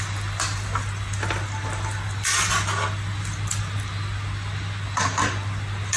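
Metal tongs clinking against a metal pan of water as broccoli is turned. There are several sharp, separate clinks, the loudest about two and a half seconds in and just after five seconds.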